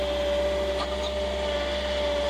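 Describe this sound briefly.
Skid steer loader running steadily under the operator, with a steady whine over the engine's low hum, heard from inside the cab.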